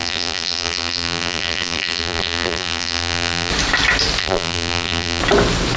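Fish frying in a pan of hot oil: a light, irregular crackle of spitting oil, with a few louder clicks as tongs lift the fish out of the pan.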